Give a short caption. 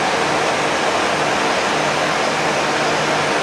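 Steady, even rushing noise with a faint low hum that comes and goes, like ventilation or flowing water in a building.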